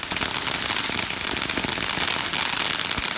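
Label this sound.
firework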